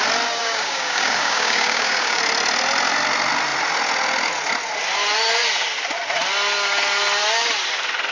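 Forestry tractor's diesel engine labouring as it drags a heavy log on chained tyres, its pitch rising and falling with the throttle.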